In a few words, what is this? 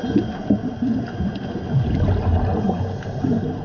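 scuba regulator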